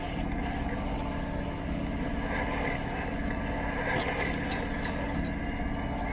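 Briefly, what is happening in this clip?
Steady low droning ambience with a few faint ticks scattered through it.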